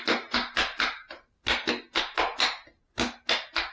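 Wet open hands slapping aftershave onto the face and neck. There are about sixteen quick, sharp pats in three runs of about five, with short pauses between the runs.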